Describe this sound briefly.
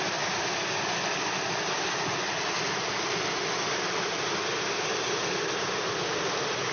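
River rapids rushing steadily, white water running over rocks.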